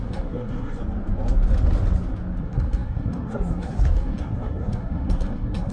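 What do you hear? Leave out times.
Mercedes-Benz Sprinter City 45 minibus driving, heard from inside the cab: a steady engine hum and road noise, with occasional short knocks and rattles from the body.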